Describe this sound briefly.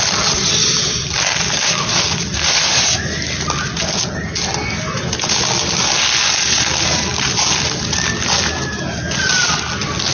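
Dry sand-and-cement lumps crumbled by hand and sifted down as powder and grit: irregular gritty crumbling and trickling hiss that comes and goes in uneven spells. The paper sheet lining the tub crinkles under the hands and the falling grit.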